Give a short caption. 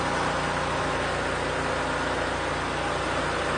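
Small portable petrol engine running steadily at a constant speed, a loud, unbroken engine drone.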